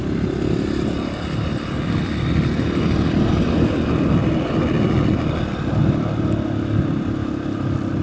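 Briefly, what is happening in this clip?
A vehicle's engine running while on the move, over a constant low rumble of wind and road noise.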